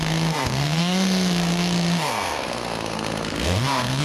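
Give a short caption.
Two-stroke chainsaw cutting tree limbs, its engine revved up to full speed and let back down again and again.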